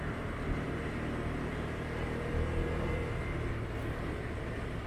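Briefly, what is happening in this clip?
A car driving through town traffic: steady engine and road rumble.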